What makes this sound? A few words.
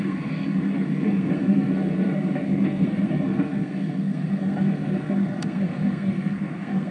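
electric locomotive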